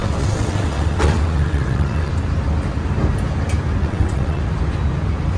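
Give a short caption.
A car engine idling with a steady low-pitched hum.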